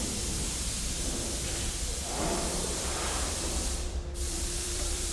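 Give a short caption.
Wind blowing over the microphone: a steady rushing hiss.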